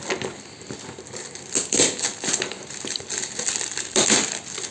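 Shiny purple foil gift-wrapping paper crinkling and tearing as a child's hands pull it off a box, with two louder crackles about two and four seconds in.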